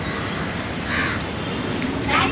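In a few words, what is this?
bird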